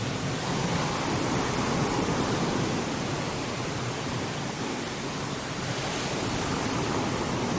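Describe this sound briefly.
Steady rain falling through a thunderstorm, with two rolls of thunder.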